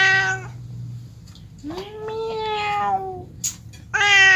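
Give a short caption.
Orange-and-white domestic cat meowing over and over.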